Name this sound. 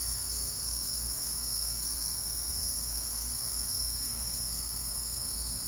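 insects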